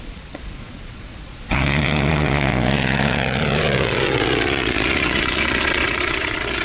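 Biplane radial engine droning: faint at first, then suddenly loud about two seconds in, its pitch falling steadily as the plane passes close by.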